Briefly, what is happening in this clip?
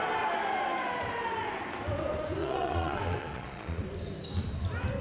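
A basketball being dribbled and bouncing on a sports hall court, with players' indistinct shouts, echoing in the large hall.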